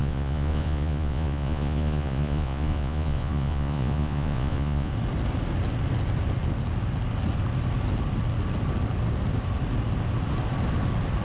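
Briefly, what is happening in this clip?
Harley-Davidson Fat Bob's V-twin engine running steadily while riding, with wind rushing over the handlebar-mounted GoPro's microphone.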